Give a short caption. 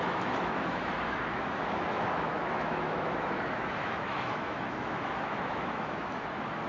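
Steady outdoor traffic noise, an even roar of road traffic with a few faint ticks.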